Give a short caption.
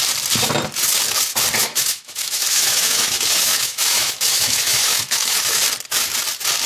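Aluminium foil crinkling and crackling as it is folded into a packet and pressed flat by hand.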